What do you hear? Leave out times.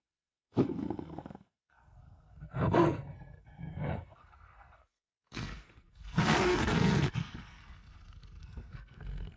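Leopard calling.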